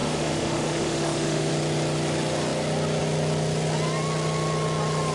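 An engine idling steadily, a constant low hum that does not change in pitch.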